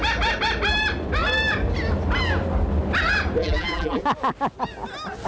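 A flock of laughing gulls calling loudly over and over: a fast run of short notes, then longer drawn-out calls, over a steady wind rumble on the microphone. A quick run of sharp thumps comes a little after three and a half seconds in.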